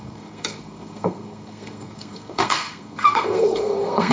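Serving spoon clinking and scraping against a ceramic baking dish and plate as food is dished out: a few scattered clinks, the loudest about two and a half seconds in.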